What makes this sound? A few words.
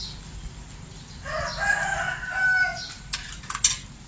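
rooster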